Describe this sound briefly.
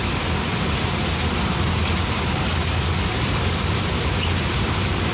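Steady rain falling, an even, unbroken hiss with a low rumble beneath it.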